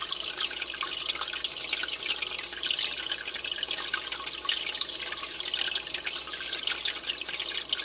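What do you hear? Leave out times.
Aquarium water trickling and dripping steadily: a constant hiss with many small drip-like ticks, as from a tank's filter return or overflow.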